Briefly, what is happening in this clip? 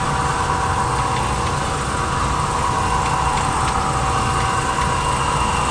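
HO scale model train, two SD40-2 diesel locomotives, running out of a tunnel: a steady low rumble with a constant whine of several steady tones.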